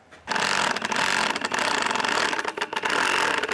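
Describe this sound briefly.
Cordless drill running with a long masonry bit, boring through a timber door-frame post into the brick behind.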